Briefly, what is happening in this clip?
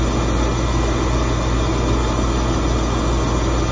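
Haas TL-1 CNC lathe running steadily.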